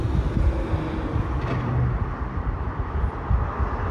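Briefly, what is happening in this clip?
E-One Typhoon fire engine and a Ford F-250 brush truck driving past on an emergency response.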